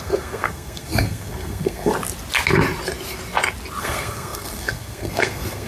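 Close-miked chewing of soft cream-filled cube bread: irregular mouth smacks and clicks, loudest in a cluster a little before halfway through.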